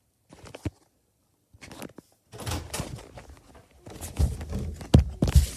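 Phone being handled and rubbed against clothing: rustling and bumping noise with scattered knocks, starting about half a second in, growing busier, and with a few heavy thumps near the middle.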